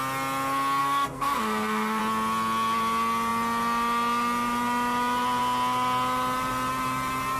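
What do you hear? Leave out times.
Mazda RX-7 race car's 13B two-rotor rotary engine at high revs, heard from inside the cockpit. It climbs in pitch through the gears.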